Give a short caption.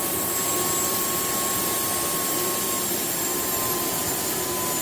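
Home-built gas turbine jet engine with afterburner running loudly with the reheat flame lit.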